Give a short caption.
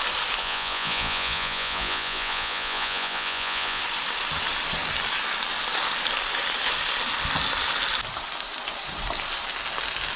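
Snowshoe hare pieces and onions sizzling in a hot cast-iron skillet, the sizzle growing steadily louder.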